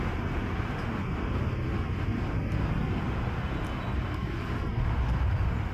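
Steady rushing background noise of electric fans and street traffic, swelling slightly about five seconds in.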